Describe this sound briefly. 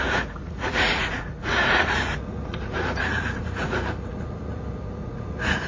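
A woman gasping and breathing hard in a string of ragged breaths.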